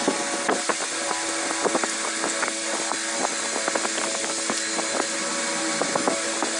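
Codos electric pet clipper with a 3 mm guard running with a steady hum as it shaves through a cat's matted coat, with frequent small irregular clicks.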